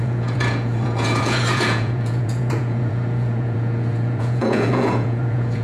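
Kitchen utensils and dishes clinking and clattering: a few light knocks, a longer clatter about one and a half seconds in and a louder one about four and a half seconds in, over a steady low hum.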